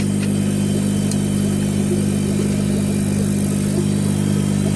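Steady low electrical hum of a fish-room air pump, the kind that drives the sponge filters, running evenly without change.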